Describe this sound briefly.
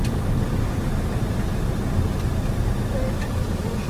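Two high-pitched whining cries over the steady low rumble of a moving car's cabin.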